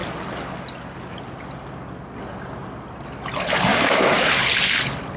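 River water splashing around a man in a drysuit as he wades in the cold river. It is soft sloshing at first, then about three and a half seconds in a louder spell of splashing and running water that lasts a bit over a second.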